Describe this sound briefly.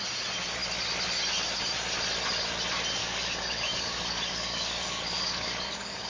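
Caterpillar 955H crawler track loader's diesel engine running as it pushes through brush, with a steady high squeal over the engine.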